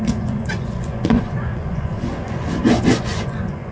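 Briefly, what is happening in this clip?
Chinese cleaver slicing raw pork shoulder on a cutting board.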